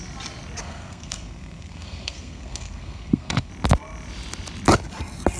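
Playing cards being handled and set down on a table: a handful of sharp taps and clicks, the loudest two close together a little past halfway.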